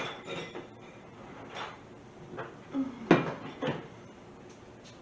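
Dishes clattering and knocking as a large ceramic mixing bowl is taken out from among other crockery: a burst of clatter at the start, then a few separate knocks, the loudest about three seconds in.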